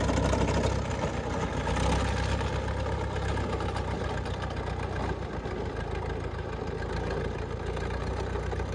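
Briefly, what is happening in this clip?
Tractor's diesel engine running.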